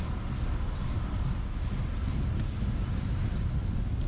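Wind buffeting the camera's microphone with a steady low rumble while riding a bicycle, over the noise of passing street traffic.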